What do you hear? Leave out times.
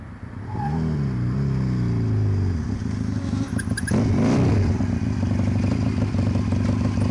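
Hunter Daytona 350 motorcycle with baffles cut out of its exhaust pipes: its pitch drops as it passes.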